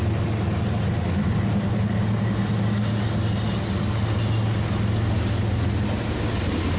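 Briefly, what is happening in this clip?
Union Pacific GE diesel freight locomotives passing close by, with a heavy, steady engine rumble.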